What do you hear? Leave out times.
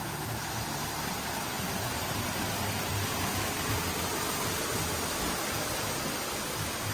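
Steady rushing and splashing of an artificial pool waterfall, heard from right under the falling water.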